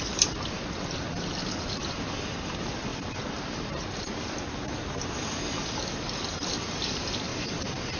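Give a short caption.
Tap water running and splashing over a vacuum cleaner's pleated filter and plastic dust-case parts in a washbasin, with a couple of sharp knocks of the parts.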